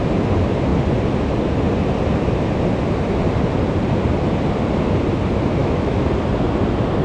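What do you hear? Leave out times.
Alpine mountain river rushing over rocks and rapids: a loud, steady white-water noise. Its hiss brightens and dulls abruptly a few times.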